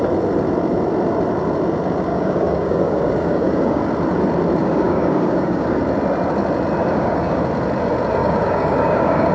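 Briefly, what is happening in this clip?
Four Kuznetsov NK-86 turbofans of an Ilyushin Il-80 (Il-86VKP) airborne command post on approach.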